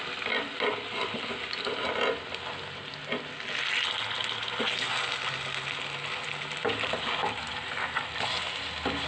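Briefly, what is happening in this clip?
Buckwheat-flour and potato tikkis shallow-frying in ghee in a metal pan with a steady sizzle. A metal spatula scrapes and knocks against the pan several times as the patties are turned.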